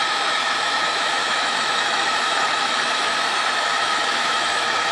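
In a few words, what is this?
heat gun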